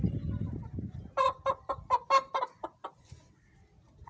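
A chicken squawks in a rapid run of about eight short clucks over a second and a half, starting about one and a half seconds in, as it is grabbed and lifted by hand. A low rustling scuffle comes before the clucks.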